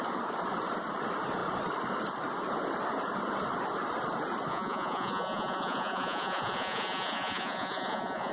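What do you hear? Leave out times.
Mountain creek rushing steadily over boulders in a small waterfall cascade: a continuous roar of white water.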